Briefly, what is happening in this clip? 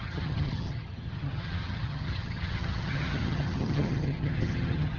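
Wind buffeting a GoPro's microphone during a fast downhill run on a ski slope, a steady rushing roar, with the hiss and scrape of edges sliding over packed, groomed snow.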